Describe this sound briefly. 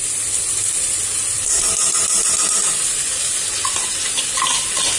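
Chopped tomatoes sizzling in hot oil in a kadai, with a metal spoon stirring and knocking against the pan.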